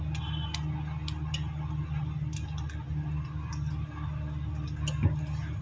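Light clicks and taps of a smartphone's glass and plastic parts being handled and pressed on a repair bench, with one louder click about four and a half seconds in, over a steady low hum.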